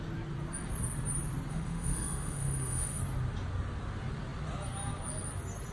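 Road traffic: a steady low rumble of vehicle engines running on the street.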